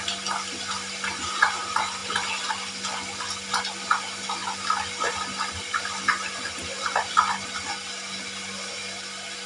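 Light, irregular tapping and clatter of kitchen utensils, several taps a second, stopping about two seconds before the end, over a steady low hum.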